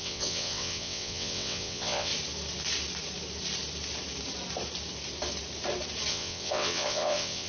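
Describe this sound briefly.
Rice frying in a steel wok with a steady sizzle, stirred and turned by a metal spatula that scrapes and clicks against the pan at irregular intervals.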